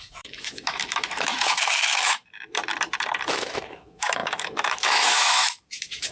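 Cordless power screwdriver spinning in two short bursts, about one and a half and four and a half seconds in, backing Phillips head screws out of a plastic headlight housing, with clicks and rattles from handling in between.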